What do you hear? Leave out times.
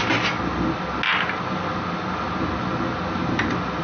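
Small glass tea cups and saucers clinking against a metal tray as they are handled and set down. About six sharp clinks are spread out.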